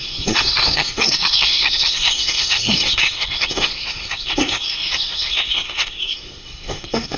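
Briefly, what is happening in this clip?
Backyard ambience of small birds chirping and twittering.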